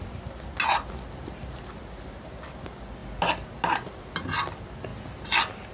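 A fork and spoon stirring and scooping a plate of stir-fried instant noodles, in a series of short scraping strokes, most of them in the second half.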